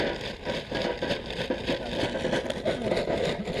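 Charcoal pouring from a paper sack into a small barbecue grill: an uneven, continuous clatter and rattle of lumps.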